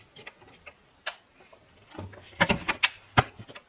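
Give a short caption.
Handling noise from a white plastic MacBook laptop: scattered light clicks and knocks with a few brief rubs as it is turned over, set down on the table and its lid opened.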